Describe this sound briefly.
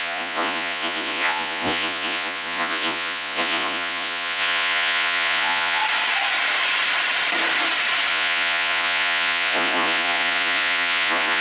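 Chopped onions and green chillies frying in hot oil in a kadai, sizzling, while a metal spatula scrapes and clicks against the pan.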